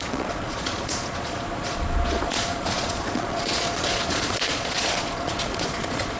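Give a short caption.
Clear plastic wrapping crinkling and crackling as it is pulled off a cardboard box, in irregular bursts of sharp crackles.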